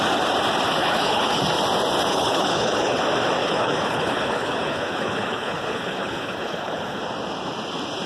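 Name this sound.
stream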